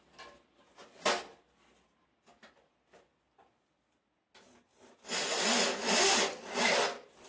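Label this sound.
drill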